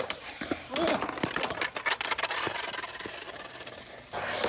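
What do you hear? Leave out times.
Skateboard wheels rolling over concrete, with several sharp knocks of the board against the ground.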